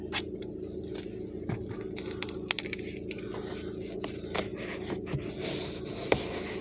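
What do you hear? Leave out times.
A steady low hum inside a car cabin.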